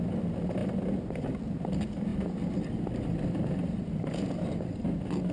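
Steady low mechanical hum, with faint footsteps or scuffs on a paved path.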